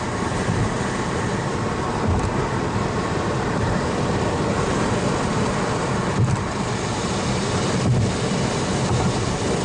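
Car driving at highway speed, heard from inside the cabin: a loud, steady rush of road and wind noise.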